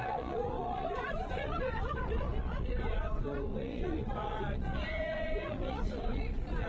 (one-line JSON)
{"title": "Донецька область, Украина - Шум дороги, разговоры и пение в автобусе", "date": "2019-01-20 14:54:00", "description": "Ночная поездка, беседы пассажиров и любительское пение", "latitude": "47.99", "longitude": "36.96", "altitude": "108", "timezone": "GMT+1"}